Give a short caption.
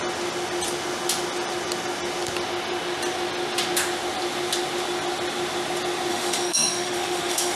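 Steady mechanical hum of projection-booth machinery, with a clear steady tone, under scattered small metallic clicks and taps as 35mm film is threaded by hand through a Cinemeccanica Victoria 5 projector's rollers, sprocket guards and gate.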